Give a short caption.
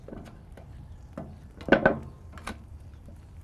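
Metal grill tongs clacking against wooden cedar planks and the grill grate as the planks are turned over: a few short knocks.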